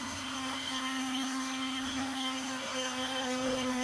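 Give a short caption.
Electric random-orbit sander running with a steady motor hum, its pad scrubbing over pallet wood.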